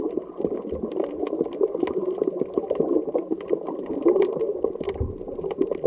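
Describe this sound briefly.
Underwater ambience heard through a submerged camera: a steady, muffled rushing of water with frequent faint crackling clicks.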